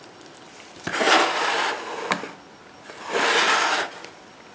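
Handling noise from a seasoned whole chicken on a rotisserie spit being moved on a metal sheet pan: two scraping sounds about a second long each, with a sharp click between them.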